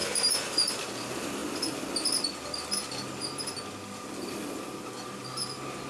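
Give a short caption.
Bluebrixx brick-built Big Boy locomotive and its motorized tender running on plastic toy track.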